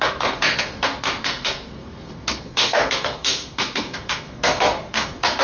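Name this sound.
clapping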